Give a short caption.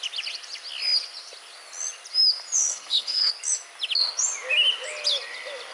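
Several songbirds singing and calling.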